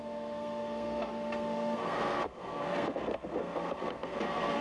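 Factory machinery humming steadily and growing louder. A little over halfway in the hum changes, and a few sharp knocks follow as soft rubber hockey pucks are fitted into a metal mold.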